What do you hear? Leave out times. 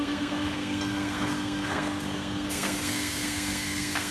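JESH six-line multi-spindle boring machine running through its drilling cycles: a steady motor hum.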